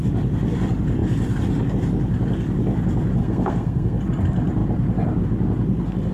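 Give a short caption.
Boat engine running steadily with a low rumble, with a few sharp knocks from time to time over it.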